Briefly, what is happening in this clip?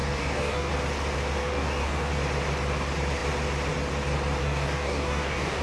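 A boat's motor running steadily while the boat is under way, a constant low drone with a faint steady hum, over an even rush of noise.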